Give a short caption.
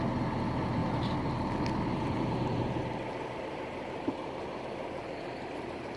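Fire engine's diesel engine running steadily, a loud drone with a constant hum.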